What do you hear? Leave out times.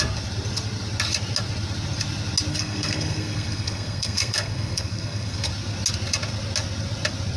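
Scattered metallic clinks and taps of tools and fittings as hoses are fitted to an air-conditioning compressor.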